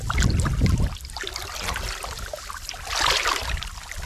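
Water splashing and sloshing, with a low rumble in the first second and brighter splashes about three seconds in.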